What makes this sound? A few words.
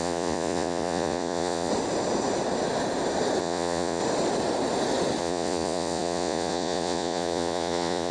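firework fountain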